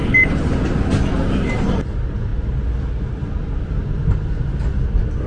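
Utsunomiya Light Rail tram and its surroundings: a steady noisy rumble with one sharp click early on. About two seconds in, the upper hiss cuts off abruptly, leaving only a low steady rumble.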